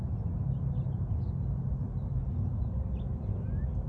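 Steady low rumble of outdoor background sound, with a few faint, brief high chirps scattered through it.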